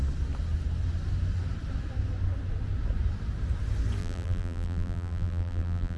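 City street ambience: a steady low rumble of traffic noise.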